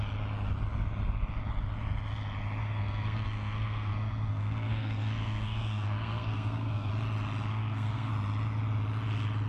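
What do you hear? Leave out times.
Diesel tractor engines (a Volvo BM 810 Turbo and a John Deere) running hard under load while pulling ploughs through soil, a loud steady drone.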